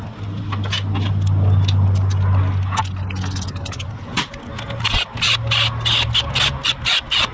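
Cordless drill-driver running the clutch pressure-plate spring bolts in: a low motor hum for about four seconds, then a run of short, sharp bursts, about four a second, in the last three seconds.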